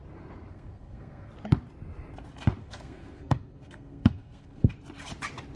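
A basketball dribbled on a concrete driveway: six single bounces about a second apart, starting roughly one and a half seconds in.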